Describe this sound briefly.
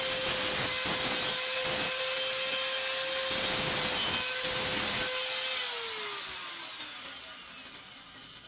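A handheld power tool cutting a rod.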